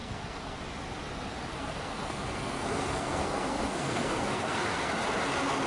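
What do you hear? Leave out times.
JR East E531-series electric train passing at speed, wheels clattering and a steady whine over a hiss.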